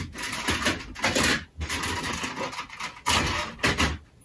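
Rummaging through plastic model railroad track pieces: rustling with quick clicks and clatter, and a few louder knocks about one and a half seconds in and again after three seconds, then it stops.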